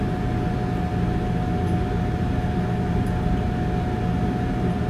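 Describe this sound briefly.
Steady mechanical hum of commercial kitchen equipment, with a thin constant whine over a low drone and a few faint light ticks.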